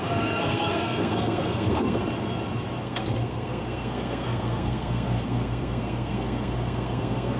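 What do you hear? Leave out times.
Interior of a Tobu 30000 series commuter train car in a subway tunnel: a steady running rumble and low hum as it pulls out of the station.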